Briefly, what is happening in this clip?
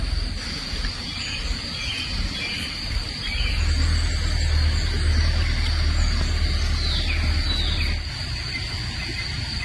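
Crickets trilling steadily in one continuous high note, over a low rumble, with a few faint short chirps.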